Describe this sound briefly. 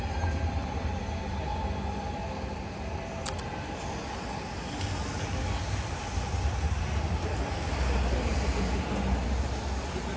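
City street traffic.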